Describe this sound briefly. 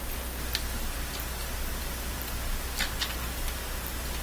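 A few sparse, faint clicks of computer keyboard and mouse.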